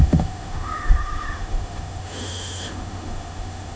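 A few keyboard clicks, then two short pitched animal calls: one about a second in, and a higher one just past two seconds.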